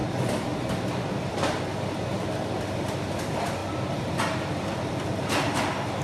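Steady rumbling din of a shrimp processing hall's machinery, with a few sharp knocks and clatters of handling, at about one and a half seconds in and twice more in the second half.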